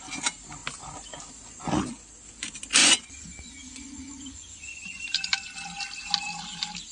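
Coconut palm toddy trickling and dripping into a bottle as it is collected, with a few sharp knocks from handling about one and a half and two and a half seconds in.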